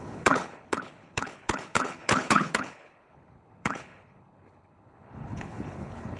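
A small pack of Black Cat firecrackers going off: about nine sharp bangs in quick, uneven succession over some two seconds, then one last bang about a second later.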